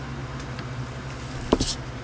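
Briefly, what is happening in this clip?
Gloved hands handling a trading card and sliding it into a clear plastic card holder: soft rustles and light clicks.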